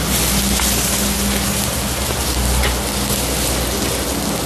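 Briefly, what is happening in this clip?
Lamb kebabs in a wire grill basket sizzling and crackling over the grill, with a few sharp pops.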